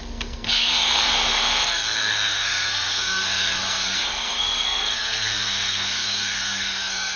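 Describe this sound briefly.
Angle grinder with a cut-off wheel cutting into the steel crimp ferrule of a hydraulic hose fitting, to relieve the crimp so the fitting can be pried off.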